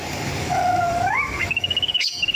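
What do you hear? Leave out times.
White-rumped shama (murai batu) singing.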